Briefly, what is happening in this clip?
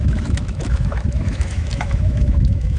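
Fishing net being hauled by hand into a wooden outrigger boat: scattered short clicks and knocks of the net and its floats against the hull. Under them is a steady low rumble of wind on the microphone.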